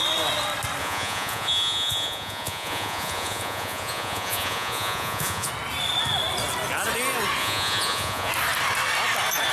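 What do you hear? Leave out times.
Din of a busy volleyball hall: players and spectators calling out across several courts, volleyballs being hit and bouncing, with short high shoe squeaks on the court floor, all echoing in the big hall.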